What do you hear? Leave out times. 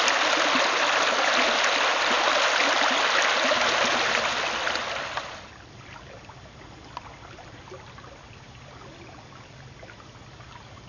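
A shallow stream rushing over stones.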